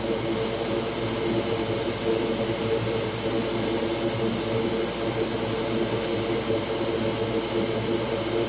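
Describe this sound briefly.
Hot air rework station blowing a steady whir at low airflow while it heats a capacitor to reflow its solder.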